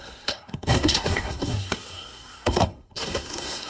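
Handling noise from a cardboard tray of aerosol spray cans being set down into a plastic storage tote. There are a few sharp knocks and a stretch of clattering and scraping as the cans and box shift against the plastic.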